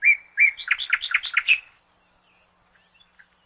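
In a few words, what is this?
bird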